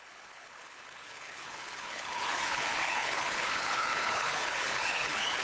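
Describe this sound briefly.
Audience applauding.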